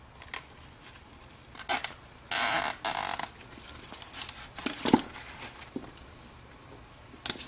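Plastic wire ties being worked through the holes of a kneepad's frame and insert: a short zipping rasp in two quick pulls about two and a half seconds in, among scattered clicks and taps of plastic, the loudest about five seconds in.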